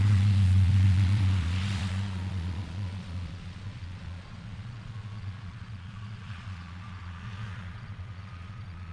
Lakeshore Ave, Toronto, ON, Canada - Two planes
Starts with crickets; later two DeHavilland Dash 8 aircraft take off in rapid succession.
Ontario, Canada